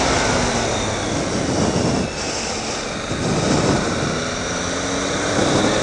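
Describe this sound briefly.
Triumph Tiger 800 XCx's three-cylinder engine pulling along a dirt road.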